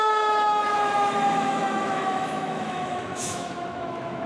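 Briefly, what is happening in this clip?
Fire truck sirens as the apparatus pull out.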